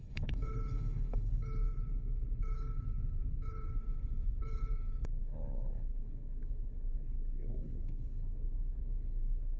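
Steady low rumble of road and engine noise inside a moving Mercedes-Benz's cabin. A dashboard warning chime sounds about once a second, five times, and stops with a sharp click about halfway through.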